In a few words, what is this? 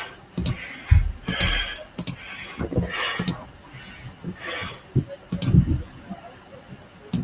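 computer mouse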